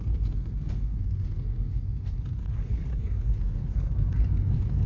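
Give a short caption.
Road and engine noise inside a moving car's cabin.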